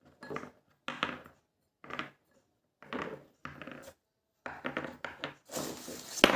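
Small terracotta clay pots being set down one after another on a table: a series of light knocks and clinks, about one a second. About five and a half seconds in, paper packing rustles, with one sharp click.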